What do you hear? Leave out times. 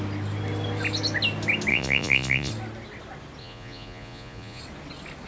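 Birds chirping.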